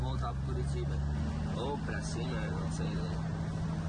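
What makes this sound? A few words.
truck engine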